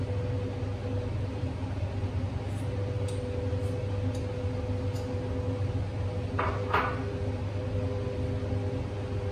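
A steady low appliance hum with a faint pitched tone, over which a spoon clinks lightly against a small ceramic bowl a few times from about two and a half seconds in. About six and a half seconds in, a wooden spoon scrapes twice in a large steel pot.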